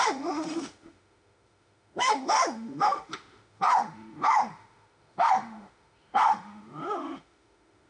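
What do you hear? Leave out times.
Miniature schnauzer barking at a chipmunk hiding in a pile of plastic pipes: short sharp barks in quick clusters.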